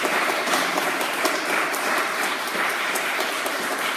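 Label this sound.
applause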